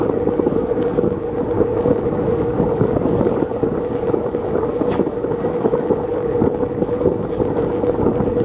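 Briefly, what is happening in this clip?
Sightseeing boat's engine running steadily: a constant hum with a rumbling wash of noise under it.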